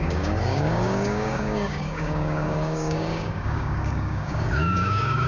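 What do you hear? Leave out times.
Cars launching from a standing start and accelerating hard, engine pitch climbing and dropping back again and again through gear changes.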